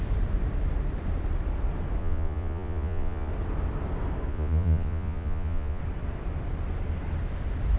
Wesel, Deutschland - Wesel, underneath rhine bridge
Underneath the Rhine bridge at Wesel. The sounds of cars crossing the bridge and resonating in the big metall architecture. Some birds chirping. First recorded without wind protection.
soundmap d - social ambiences and topographic field recordings